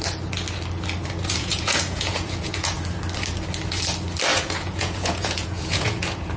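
Foil Pokémon TCG booster pack being torn open and handled: a run of irregular sharp crackles and clicks, the loudest just before four and a half seconds in.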